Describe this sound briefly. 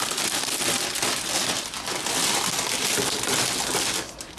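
Clear plastic packaging crinkling and rustling as it is handled and opened.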